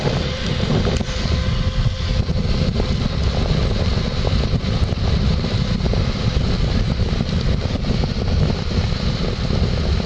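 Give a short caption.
Steady low wind rumble on the microphone of a moving bicycle, mixed with tyre noise on asphalt.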